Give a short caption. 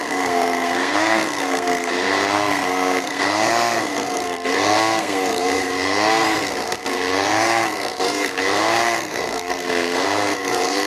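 Alpina Star 55DP two-stroke petrol trimmer running at high revs while cutting tall grass.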